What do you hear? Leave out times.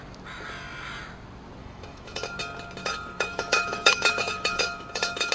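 Metal tray feeder rattling and clinking fast and irregularly.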